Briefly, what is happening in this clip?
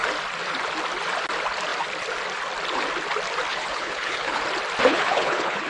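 River water flowing and rippling close to the microphone.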